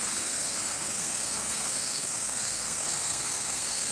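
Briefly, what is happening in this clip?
Cicadas chorusing in summer heat: a steady, shrill high-pitched drone with a faint pulsing beneath it that never lets up.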